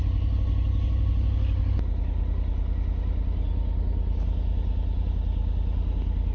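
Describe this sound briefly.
Triumph Tiger 850 Sport's three-cylinder engine running at low speed with a steady low rumble.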